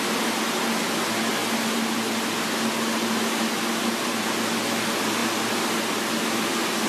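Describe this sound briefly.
R160 subway train standing at the platform with its doors open, its on-board ventilation and electrical equipment giving a steady hum over a constant rushing noise.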